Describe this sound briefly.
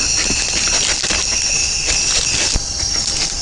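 Insects trilling and buzzing steadily in a high pitch.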